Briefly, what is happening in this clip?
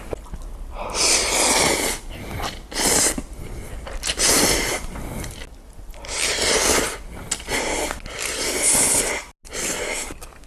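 A person slurping instant ramen noodles from a cup bowl in a series of long slurps.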